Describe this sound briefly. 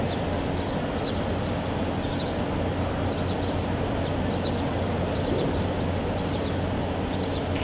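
Steady murmur of a large crowd.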